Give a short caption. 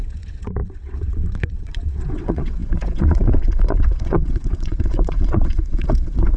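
Underwater sound through an action camera's housing as a spearfisher swims: a low rush of water with a dense, irregular crackle of clicks throughout.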